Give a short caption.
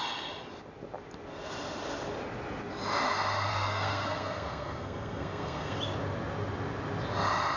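A woman's slow, deep, audible breaths.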